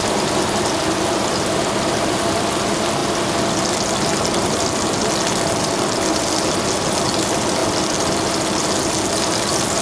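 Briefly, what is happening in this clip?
Beef patties sizzling steadily in oil in a frying pan.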